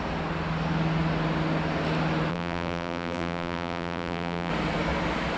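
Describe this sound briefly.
Siemens Vectron class 193 electric locomotive hauling a freight train toward the listener at low speed: a steady electric hum of several tones over wheel and rail noise, growing a little louder as it nears.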